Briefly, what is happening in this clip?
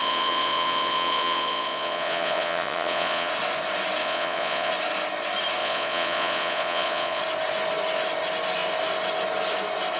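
Haas TL1 CNC lathe running under power: a steady machine whine over a noisy hum.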